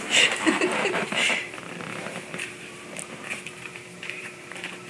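Ferret rooting in a plastic tub of snow: a burst of scratching and rustling in the first second and a half, then fainter rustles.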